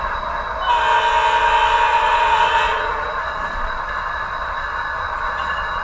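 HO-scale model diesel locomotive's sound decoder sounding its horn once, a chord of steady tones lasting about two seconds, over a steady background hum.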